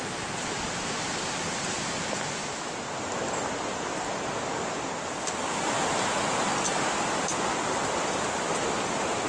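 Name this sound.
rushing noise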